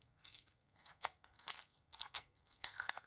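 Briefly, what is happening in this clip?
Slime being squeezed and pulled by hand, making sticky crackling clicks and pops.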